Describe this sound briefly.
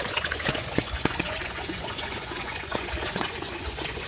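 Thin stream of water pouring from a bamboo spout into a small pond: a steady trickling splash with many small irregular drips.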